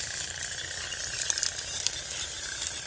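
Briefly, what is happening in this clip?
Dry, cut wheat stalks crackling and rustling as they are gathered up by hand, with many small crisp snaps.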